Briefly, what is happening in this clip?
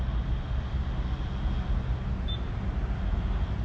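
Steady low engine rumble of motor traffic.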